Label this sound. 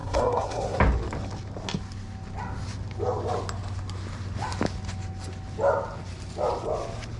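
dog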